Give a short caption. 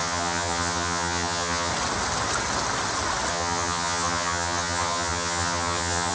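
Heavy rain falling steadily: an even, unbroken hiss of many drops.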